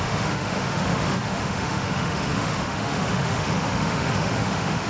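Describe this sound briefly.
Water pouring over a low concrete river weir: a steady rushing noise that never lets up.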